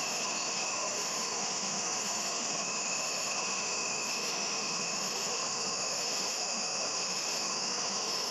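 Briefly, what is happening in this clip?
Insects chirping steadily: a faint, continuous high trill.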